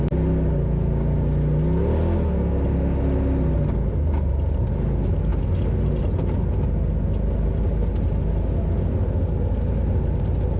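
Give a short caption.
Polaris RZR Pro XP side-by-side running steadily off-road: a continuous engine and drivetrain drone with low rumble.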